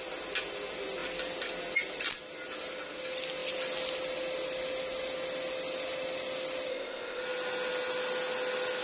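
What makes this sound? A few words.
arc welder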